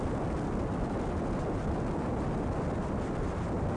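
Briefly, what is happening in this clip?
Honda VTR250 motorcycle riding at road speed, heard as a steady rush of wind and road noise on a handlebar-mounted phone microphone.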